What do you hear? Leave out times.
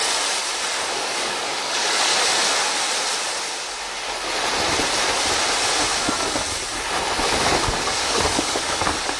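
Sea waves and wind.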